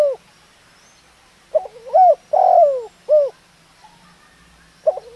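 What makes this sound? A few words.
dove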